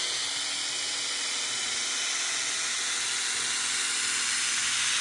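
Braun Silk-épil 9 Flex epilator running on its slower speed, a steady high whirring buzz as its head is worked over the skin of a leg, pulling out hairs. It grows gradually a little louder.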